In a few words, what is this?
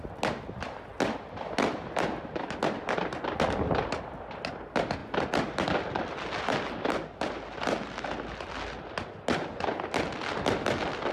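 fireworks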